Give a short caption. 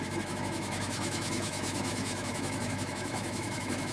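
Power sander running steadily and sanding the car's bodywork: a constant motor hum under a scratchy hiss.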